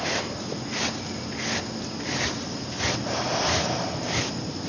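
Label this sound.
insects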